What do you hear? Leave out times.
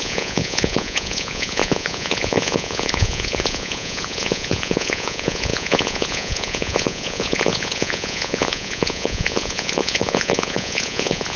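Rain falling on a surface: a steady high hiss with many separate drops striking irregularly and close together.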